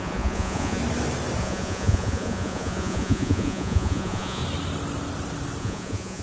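Water rushing out of a broken water main as a tall geyser, a steady loud spraying and splashing, with a low hum underneath. The rush eases off a little over the last few seconds as the main is being shut off at the valve.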